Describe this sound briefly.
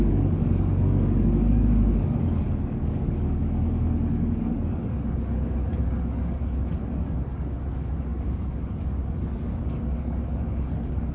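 Interior ride sound of an Isuzu Erga city bus with its four-cylinder diesel engine.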